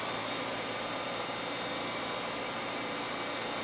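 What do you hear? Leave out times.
Cockpit noise of a Bristell light aircraft on final approach: the piston engine and propeller running steadily, mixed with airflow over the cabin.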